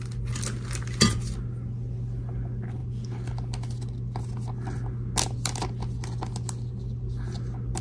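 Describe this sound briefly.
Handling of a trading card and a clear plastic penny sleeve: soft crinkling and rustling of the thin plastic with a few light clicks and taps. A steady low hum runs underneath.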